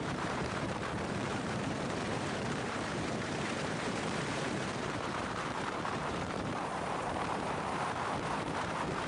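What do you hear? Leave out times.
BMW R nineT ridden at speed: steady wind noise on the microphone, with the bike's air-cooled boxer-twin engine running beneath it.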